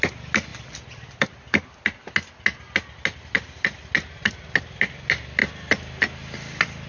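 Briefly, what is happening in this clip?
Fadir Tools small adze chopping into the bowl of a banksia wood spoon blank braced on a log stump, a sharp strike each time.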